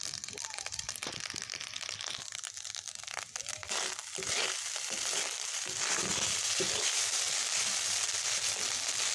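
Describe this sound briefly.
Leftover cooked rice stir-frying in a metal kadai: a steady sizzle, with the scrape and clicks of a metal spatula turning the rice against the pan.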